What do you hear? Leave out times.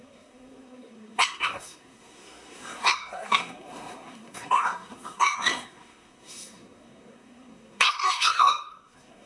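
Pug barking repeatedly at a cat, a string of short, sharp barks at irregular intervals.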